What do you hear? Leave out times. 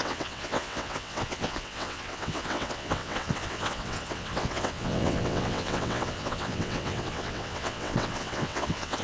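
Heavy rain pouring down.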